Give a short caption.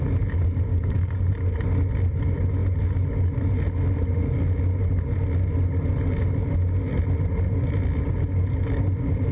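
Steady low rumble of wind buffeting and road vibration on a seat-post-mounted GoPro Hero 2 while cycling on city streets in a strong wind.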